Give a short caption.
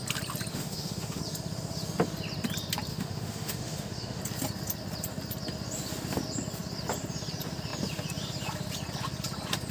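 Steady low hum of a distant motor over still water, with a few faint bird chirps and small clicks.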